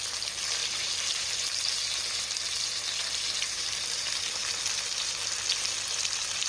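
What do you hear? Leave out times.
Whole floured fish frying in hot oil in a pan: a steady sizzle.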